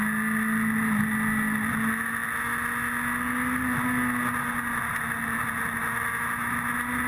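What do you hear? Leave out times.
Motorcycle engine at speed on a race track, heard from the bike's onboard camera, its revs swinging up and down several times with throttle and gear changes through the corners, over a steady rush of wind noise.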